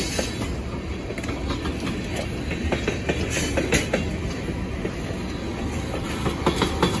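Railroad tank cars of a freight train rolling past close by: a steady rumble of steel wheels on the rails with many sharp clacks and knocks.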